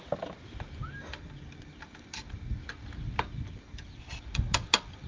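Chopsticks clicking and scraping against a stainless steel cooking pot while stirring noodles: scattered light clicks, then a louder clatter with a brief metallic ring near the end.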